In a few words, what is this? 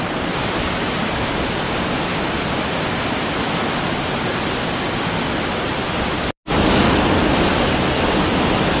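ambient noise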